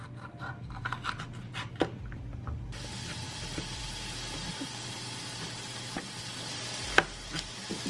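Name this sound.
frying pan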